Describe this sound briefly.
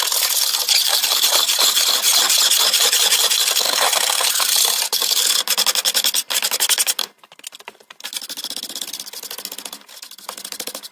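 Stiff-bristled hand broom scratching over the brooder's hard floor, sweeping spilled chick feed and droppings into a plastic dustpan. It goes in bouts of rapid scratchy strokes with short pauses.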